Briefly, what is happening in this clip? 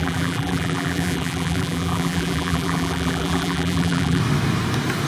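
Outdoor ambience: a low wind-like rumble with a faint steady high insect tone.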